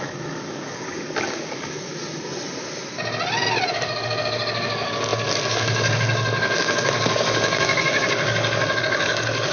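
Electric motor and gear whine of a Traxxas TRX-4 scale crawler, driven by a Hobbywing QuicRun Fusion 1800KV brushless crawler motor, as it crawls over rough ground. The pitch rises and falls briefly about three seconds in, then the whine runs steadier and a little louder.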